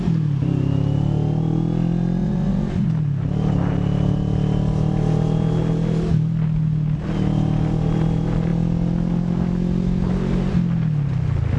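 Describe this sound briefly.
CFMoto NK400 motorcycle's parallel-twin engine running under way. Its pitch climbs and falls over and over.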